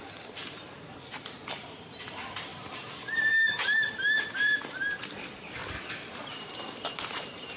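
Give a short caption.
Outdoor animal calls.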